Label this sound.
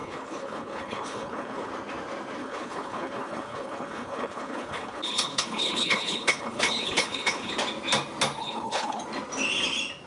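metal knocking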